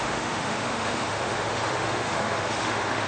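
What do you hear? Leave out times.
An engine running steadily at idle, a low even hum that lasts throughout, under a steady broad hiss.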